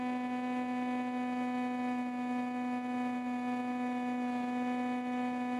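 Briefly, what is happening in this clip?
RC airplane's motor and propeller running in flight, heard from a camera mounted on the plane.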